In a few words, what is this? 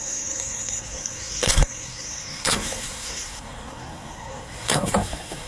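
insects, trap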